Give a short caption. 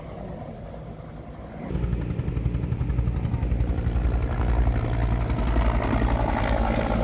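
Helicopter flying low nearby.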